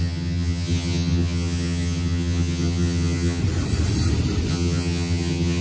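Freight train cars (covered hoppers and tank cars) rolling past on the rails, a steady, loud, low noise of wheels on track with no break.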